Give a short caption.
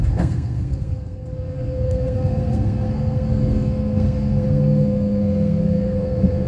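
Kintetsu limited express train heard from inside the carriage while running: a steady rumble of wheels on rail under a steady electric motor whine and hum.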